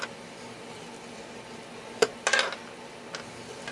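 Scoring stylus on cardstock over a plastic scoring board: a few faint, light clicks and a short scrape as the tip is set down and drawn along a score line. The sharpest click comes a little past halfway.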